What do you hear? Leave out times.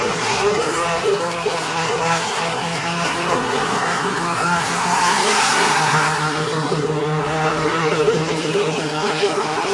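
Jet sprint boat engine running hard at high revs through the course: a loud, sustained engine note that wavers a little in pitch.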